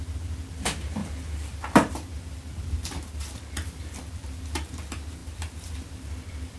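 Irregular light clicks and taps from a kitten batting and pouncing on a feather wand cat toy on carpet, with one sharper knock about one and a half seconds in, over a low steady hum.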